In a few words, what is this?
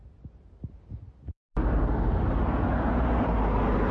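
street noise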